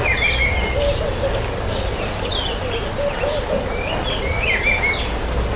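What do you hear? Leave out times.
Birds chirping in a garden: short, scattered high chirps over a steady low background rumble, with a few sharp clicks between them.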